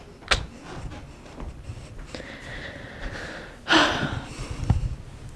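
Handheld camera handling noise with a sharp click about half a second in, then a loud breathy exhale close to the microphone about four seconds in.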